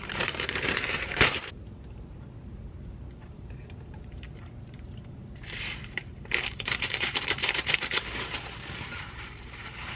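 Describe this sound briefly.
Disposable plastic glove crinkling as a gloved hand squeezes and mashes crumbled tofu in a glass bowl, in long bursts with quieter stretches and a few sharp clicks.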